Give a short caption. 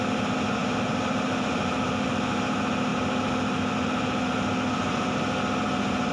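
Paint spray booth's extraction fan running steadily: a constant loud hum with a few steady tones over an even rush of air.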